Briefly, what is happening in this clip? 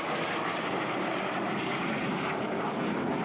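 Red Arrows BAE Hawk T.1 jets flying over in formation: a steady, loud rush of jet engine noise from their Adour turbofans.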